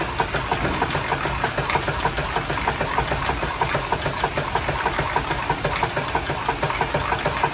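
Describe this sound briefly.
Jensen Model 75 toy live steam engine running fast under a good head of steam, a rapid, even mechanical clatter, along with the belt-driven toy workshop models it turns.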